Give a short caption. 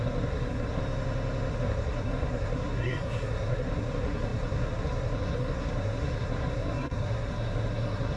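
Case IH tractor engine idling steadily, heard from inside the cab as a constant low hum.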